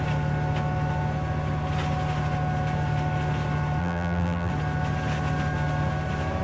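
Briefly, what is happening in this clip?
Case Puma tractor running with its PTO driving a flail hedge cutter.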